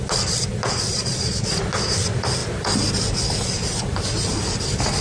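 Chalk writing on a blackboard: a steady dry scratching, punctuated by several sharp taps as the chalk strikes the board.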